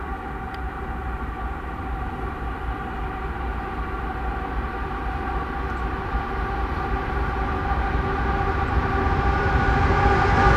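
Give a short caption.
Diesel locomotives hauling an intermodal freight train approach and draw level, their engines' low rumble and a steady whine growing steadily louder.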